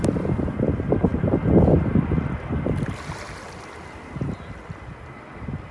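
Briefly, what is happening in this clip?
Wind rumbling on the microphone in uneven gusts, over small waves at a sandy shoreline.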